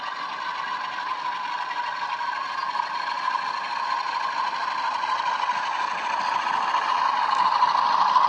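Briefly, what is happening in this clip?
Bachmann OO-gauge Class 47 model diesel with factory-fitted DCC sound: its small onboard speaker plays the Class 47 engine sound as it runs, mixed with the rattle of its loaded wagons' wheels on the track.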